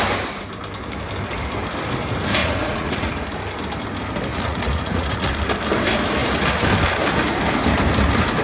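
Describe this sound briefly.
Lionel O gauge electric toy train running on tinplate track: a steady motor hum with the wheels rolling and clicking along the rails. It grows louder for a while.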